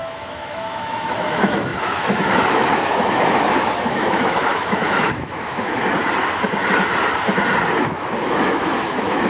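Seibu 40000-series electric commuter train passing close by, with wheels clattering on the rails over a loud rushing rumble. A level-crossing warning bell rings through the first second, then fades under the train noise.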